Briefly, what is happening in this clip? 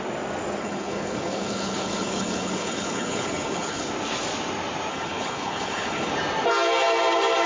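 Norfolk Southern diesel freight locomotive's air horn blowing four long chord blasts.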